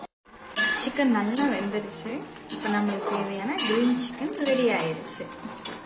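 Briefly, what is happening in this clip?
Metal ladle stirring thick chicken gravy in a metal pot, scraping and clinking against the pot with several sharp knocks.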